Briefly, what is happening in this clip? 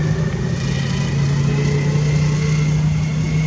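A small engine running steadily, a constant low hum with a faint whine above it.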